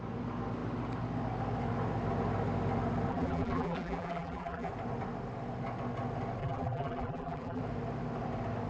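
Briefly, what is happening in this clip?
Old Eskimo box fan running.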